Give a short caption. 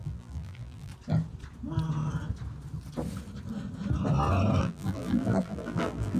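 Several piglets grunting.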